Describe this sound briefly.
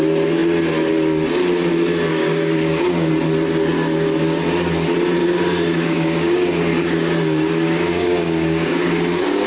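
Hoover Convertible upright vacuum cleaner switched on with a click and running steadily as it is pushed over carpet, a loud motor drone that wavers slightly in pitch over a rushing hiss. With the brush roll and belt fitted it sounds like a dirt bike. The owner takes this for a fault he could not find, since the motor alone sounds fine.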